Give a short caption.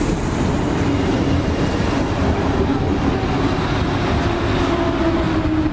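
London Underground C69 stock train running past along the platform and moving away, a steady rumble of wheels on rails.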